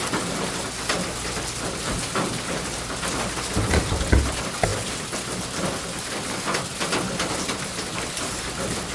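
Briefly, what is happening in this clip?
Steady rain falling.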